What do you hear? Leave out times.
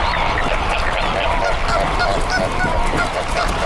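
A colony of flamingos calling all at once: a dense, continuous honking chatter of many birds overlapping.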